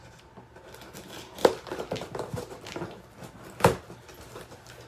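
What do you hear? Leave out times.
Cardboard shipping box being opened by hand: a blade cutting through the packing tape and the flaps pulled apart, with cardboard scraping and rustling and two sharp knocks.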